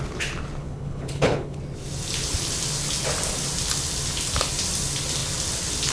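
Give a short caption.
Shower running.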